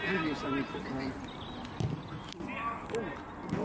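A football struck hard once for a set-piece delivery: a single sharp thud about two seconds in, amid shouting voices.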